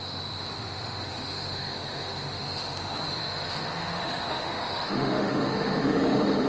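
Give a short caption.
Evening chorus of crickets, a steady high-pitched trill.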